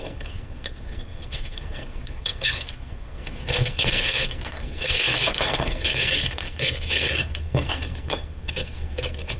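Calf leather lace being pulled through a drilled hole in a dried gourd's rim, rubbing in a series of short rasping swishes, several of them close together midway, with small clicks of the lace and fingers against the hollow shell.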